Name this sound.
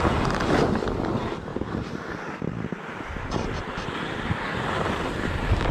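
skis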